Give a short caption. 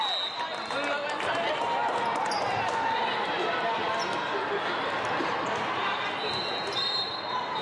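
Busy noise of a large hall with several volleyball matches under way: many overlapping voices and shouts from players and spectators, with thuds of volleyballs being hit and bouncing, and short high whistle-like tones now and then.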